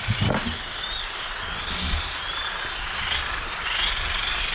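Many birds chirping and calling together without a break, with one brief knock about half a second in.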